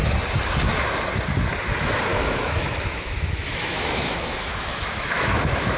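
Wind buffeting the microphone in uneven low rumbles, over a steady rush of sea surf and breeze.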